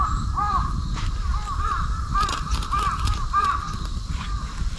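Crows cawing: a run of quick repeated caws through the first four seconds, then a sharp double click near the end.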